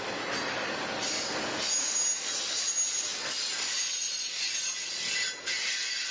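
Freight train cars rolling past, giving a steady rail noise with a high, thin squeal of wheels on the rail that comes and goes.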